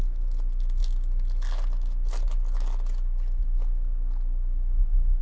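Wrapper of a Bowman baseball card pack torn open and crinkled, starting about half a second in and lasting a couple of seconds, followed by a few faint ticks as the cards are handled.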